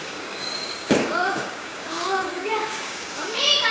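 Voices talking, with one sudden loud knock about a second in.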